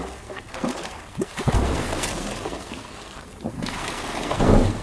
On this evening because of a storm, this place is flooded. Since monthes here, some people construct homes. As there's a lot of water in the bedrock, actually enormous holes in the ground, some big pumps are installed. When it's near to be empty in the bedrocks holes, the pipes make strange mad sounds of reflux. The pipes are recorded near the river, where water is thrown.